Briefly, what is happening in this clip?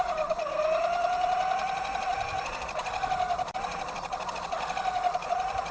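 Electric RC truck motor and drivetrain whining, the pitch gliding up and down as the throttle changes.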